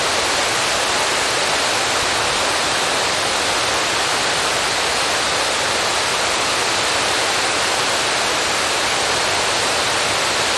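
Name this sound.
noise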